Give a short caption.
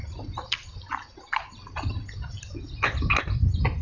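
Close-up eating sounds of a man working snails and chicken by hand: sharp clicks and wet smacks as the snail meat is sucked and picked from the shells and chewed.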